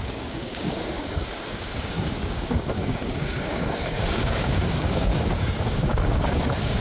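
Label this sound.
wind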